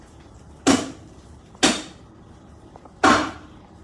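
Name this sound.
phone handling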